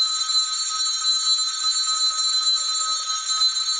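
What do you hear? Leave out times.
Altar bells ringing continuously in a steady, high, shimmering jangle, marking the blessing with the Blessed Sacrament at Benediction.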